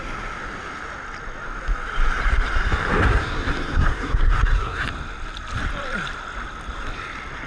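Sea water sloshing and splashing against an action camera's waterproof housing at the waterline, with a few heavier low thumps as waves hit it, the strongest about three seconds in. Under it a motorboat's engine runs.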